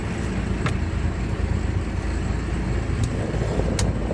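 Steady low rumble of a boat's engine running, with a few sharp clicks on top, the clearest about a second in and near the end.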